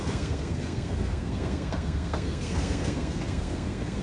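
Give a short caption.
Freight train's covered hopper cars rolling past close by: a steady, loud rumble of steel wheels on rail, with several brief higher-pitched rattles or screeches.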